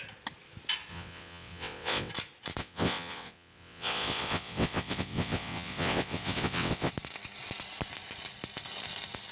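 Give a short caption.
Stick (arc) welding with a 6013 electrode: after a few sharp clicks.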